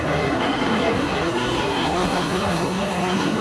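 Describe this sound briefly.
Quad (ATV) engine running while the quad is ridden over snow.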